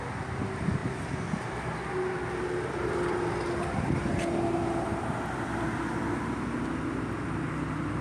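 Steady low hum of a running motor-vehicle engine, with a few light knocks about half a second in and again near the middle.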